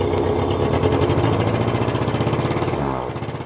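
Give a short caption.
An engine running with a fast, even beat.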